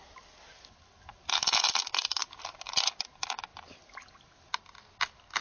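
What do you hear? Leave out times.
Wet freshwater mussel shells and pearls being handled: irregular spells of water pouring and dripping, with a few sharp clicks of shell against shell or stone.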